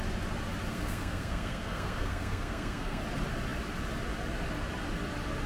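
Steady background din inside a large supermarket, with a faint murmur of distant voices.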